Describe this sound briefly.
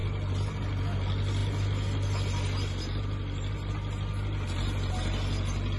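Heavy diesel engine of earthmoving machinery running steadily.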